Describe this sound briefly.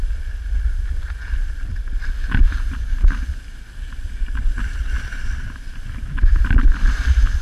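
Wind buffeting the action camera's microphone at skiing speed, with skis hissing and scraping over groomed snow through a series of turns.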